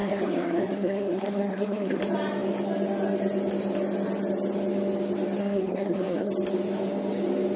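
A steady hum made of several even, unchanging tones, with faint scratches of a marker writing on a whiteboard now and then.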